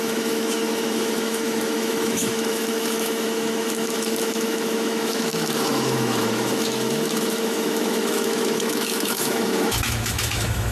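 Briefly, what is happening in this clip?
Light clicks and rustles of small valve-train parts and a plastic parts bag being handled over an open cylinder head, over a faint steady hum.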